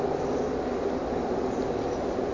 Almada, Portugal - Bridge cars and birds
Sounds of cars crossing the Tagus (tejo) river through bridge, a train and nearby birds. Recorded with a MS stereo set (AKG CK91/94) into a Tascam dr-70d.
18 March 2015, 11:42